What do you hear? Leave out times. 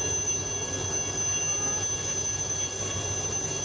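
Helicopter turbine engine whining steadily, with several high steady tones over a constant rushing noise, as the helicopter sits on the ground.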